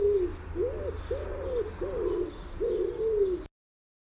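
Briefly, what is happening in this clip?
Rock pigeons cooing.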